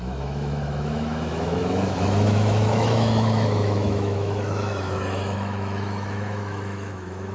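A pickup truck's engine rising in pitch as it accelerates through deep mud, loudest as it passes about two and a half seconds in, then fading as it pulls away. Its tyres churn and splash through the mud and puddles.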